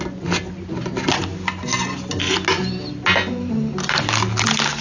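Metal tins of Seresto flea collars being opened by hand: the tear strip is pulled from the rim and the lid is lifted off. There are irregular sharp clicks, scrapes and clinks of thin metal, busiest near the end.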